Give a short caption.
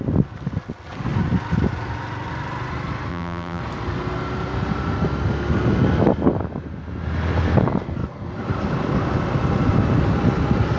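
A vehicle's engine running under way, its pitch slowly rising.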